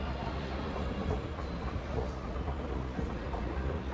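Steady low rumble and faint clicking of a running escalator, with the general noise of a busy shopping centre behind it.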